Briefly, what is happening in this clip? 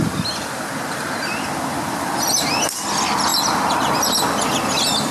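Birds chirping and twittering over open outdoor ambience.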